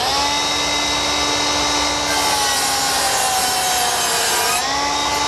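Milwaukee M18 FUEL 7-1/4 inch cordless miter saw's brushless motor spinning up with a rising whine and cutting through wooden trim molding. The whine sags slightly in pitch under load, then spins down near the end.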